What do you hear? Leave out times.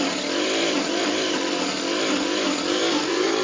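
Miniature single-cylinder model engine running steadily.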